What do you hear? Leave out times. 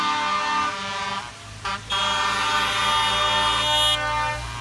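Truck air horns sounding in long, overlapping blasts as a convoy of trucks drives past.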